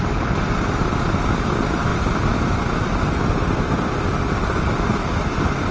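2009 Kawasaki KLR650 single-cylinder motorcycle riding at steady road speed: an even rush of engine, tyre and wind noise, heaviest at the low end.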